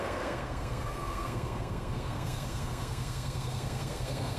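Motorcycle engine running steadily at low revs with an even, rapid low throb.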